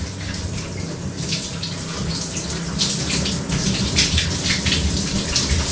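Shower running cold water, a steady hiss with irregular splashing as the spray breaks over a body and the tub, denser from about a second in.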